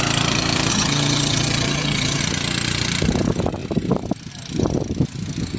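Yamaha golf cart's gas engine running as the cart pulls away, loud at first and then dropping away a little under three and a half seconds in; irregular low rumbles follow.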